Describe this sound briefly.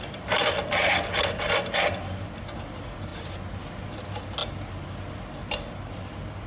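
Jeweler's saw blade cutting through copper sheet on a wooden bench pin, in quick back-and-forth strokes.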